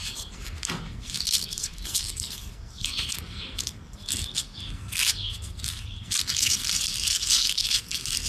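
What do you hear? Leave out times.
Dried rose petals crackling and tearing as gloved fingers crumble them in a small plastic cup.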